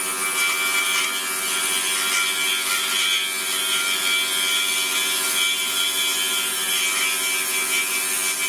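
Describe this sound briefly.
Pegas scroll saw running with a number 3 Pegas MG blade, making a bevel cut around a circle through two stacked pieces of 3/8-inch wood for an inlay.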